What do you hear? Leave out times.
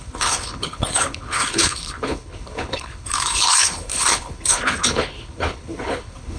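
Close-miked eating: chewing with crisp crunches that come in clusters.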